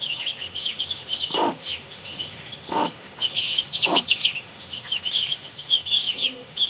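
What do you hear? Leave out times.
A crowd of day-old chicks peeping nonstop, many short high chirps overlapping.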